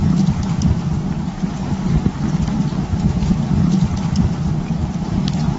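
Steady low road rumble of a car driving, with faint scattered ticks.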